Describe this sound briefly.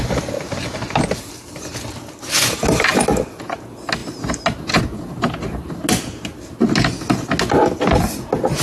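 Irregular plastic clicks, knocks and thunks from a car's glove compartment and dash trim being handled and fitted back by hand, with a few short squeaks of plastic rubbing.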